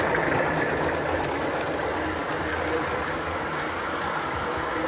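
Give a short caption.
A Lionel Lion Chief Plus 2.0 Santa Fe Doodlebug model's onboard sound system plays a steady, clanking railcar engine run, over the model rolling on three-rail track.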